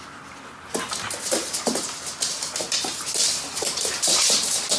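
Two Weimaraners play-wrestling. About a second in, a fast run of short dog vocal sounds mixed with clicks and scuffling begins.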